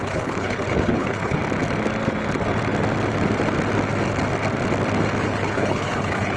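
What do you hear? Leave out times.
Motorcycle engine running on the move with steady wind rush over a bike-mounted microphone.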